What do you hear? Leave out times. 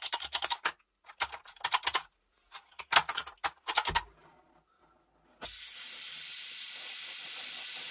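Oxyacetylene torch flame hissing steadily while it heats a steel pistol mainspring held in a vise for bending.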